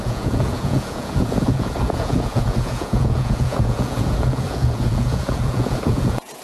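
Loud gusting wind buffeting the microphone in heavy rumbling waves, cutting off suddenly near the end.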